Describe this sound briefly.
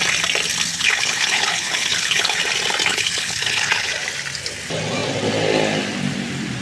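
Water splashing and running as rice is washed by hand in a steel plate.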